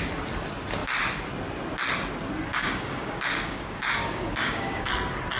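Ping-pong ball clicking off a tiled floor as two cats bat it back and forth: nine sharp, ringing ticks, about a second apart at first and coming faster toward the end.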